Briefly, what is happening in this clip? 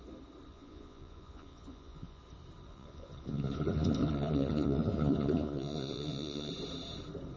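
Scuba breathing through a regulator underwater.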